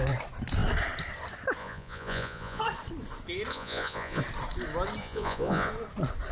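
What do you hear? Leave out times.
A Rottweiler and a Cane Corso play-fighting.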